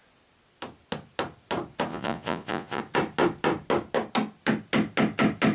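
Claw hammer tapping, driving a sliding door's floor-roller concrete anchor down into its hole in the concrete floor. About two dozen quick, even blows, four or five a second, start about half a second in.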